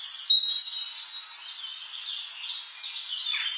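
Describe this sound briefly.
Small birds chirping and calling over and over in quick, high notes.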